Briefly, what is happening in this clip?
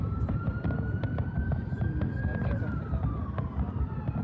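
Aerial fireworks shells bursting, with a steady low rumble and many sharp crackles.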